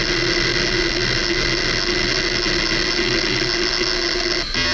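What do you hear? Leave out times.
Hitachi Ultrastar DK32EJ-36NC hard drive's heads seeking rapidly and without pause under the hdmotion test: a dense, continuous seek noise over steady tones from the spinning drive.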